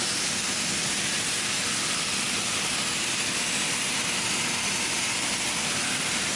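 Sliced vegetables and pancake batter sizzling on a griddle heated to about 450°F as the batter is poured over them: a steady, even hiss.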